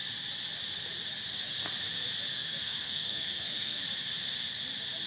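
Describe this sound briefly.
Steady, high-pitched insect chorus droning without a break.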